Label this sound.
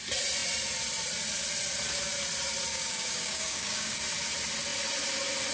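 water tap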